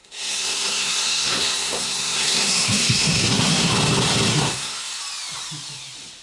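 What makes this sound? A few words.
power drill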